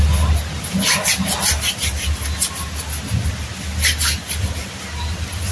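Hands rubbing together, palm against palm and over the backs, in faint repeated swishes. A low steady hum lies underneath.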